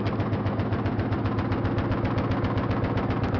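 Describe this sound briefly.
Industrial Dilo needle-punching machine running, its needle board hammering up and down in a fast, even clatter as the barbed needles punch the fibres into the felt.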